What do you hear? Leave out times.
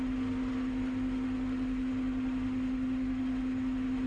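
Forage harvester running steadily while cutting standing maize for silage, heard from inside its cab: a strong, even, droning hum from the engine and cutting machinery.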